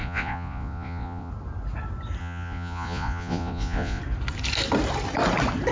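Water splashing and dripping, with scattered small ticks and a sharp knock about five seconds in.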